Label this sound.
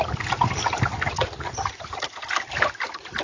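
boat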